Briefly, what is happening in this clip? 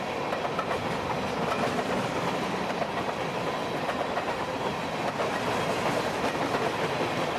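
Freight train of covered grain hopper cars rolling past close by, steel wheels clacking over the rail joints over a loud, steady rumble.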